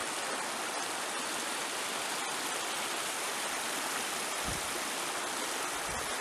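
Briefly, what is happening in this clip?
Small stream cascading down a steep rocky channel, a steady rushing and splashing of water over stones.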